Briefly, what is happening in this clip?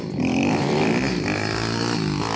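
190cc single-cylinder pit bike engines riding on pavement, the throttle opened and eased repeatedly so the engine pitch rises and falls over and over.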